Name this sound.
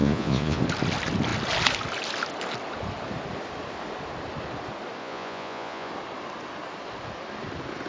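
swimmer splashing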